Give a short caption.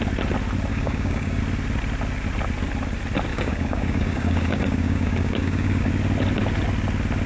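Moto Guzzi Stelvio NTX's transverse V-twin engine running steadily at low speed on a loose gravel track.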